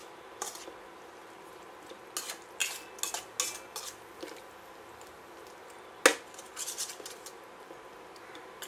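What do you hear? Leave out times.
A metal spoon stirring okra and onion masala in a steel pan, scraping and clinking against the pan.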